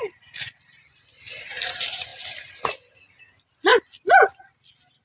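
A white dog whining briefly, then giving two short high yelps about three and a half seconds in, the second louder. A couple of sharp clicks and a soft rustling hiss come in between.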